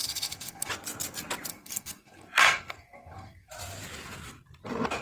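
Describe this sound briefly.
Hand-washing wheel-hub parts in a tray of dirty cleaning liquid: a brush scrubbing and hands rubbing metal parts, making a scratchy, uneven rubbing sound.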